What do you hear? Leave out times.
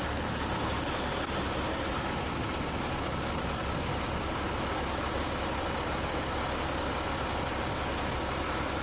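Telehandler forklift's engine running steadily as the machine climbs slowly up a trailer's loading ramp.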